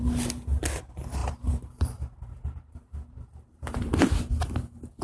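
Irregular rustling, scraping and clicking handling noise from a handheld camera being moved and brushed about, over a low rumble, with a louder bunch of scrapes around four seconds in and a faint steady hum coming and going.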